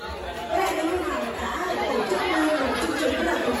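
Chatter of many voices in a large hall, with a woman's voice amplified through a handheld microphone over it.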